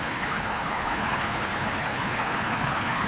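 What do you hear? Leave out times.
Small stream flowing steadily, a constant gentle wash of moving water.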